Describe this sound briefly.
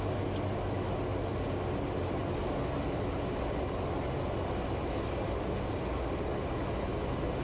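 The ATR 72-600's PW127M turboprop engines and propellers, heard from the cockpit during the landing rollout: a steady drone mixed with runway rumble.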